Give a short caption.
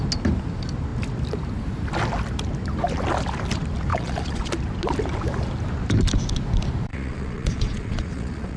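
Paddling a small plastic Pelican kayak: a steady low rush of water against the hull.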